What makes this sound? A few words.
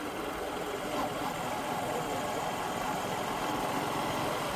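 motorcycle engine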